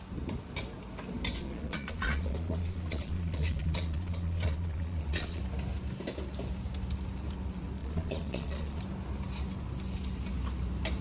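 Metal spatula scraping and clanking irregularly against a wok during stir-frying, over sizzling food, with a steady low hum underneath that grows louder about two seconds in.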